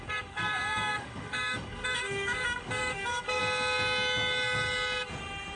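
Car horns honking from a passing convoy of cars: a string of short toots, then one long horn blast of about two seconds past the middle, over the noise of cars driving by.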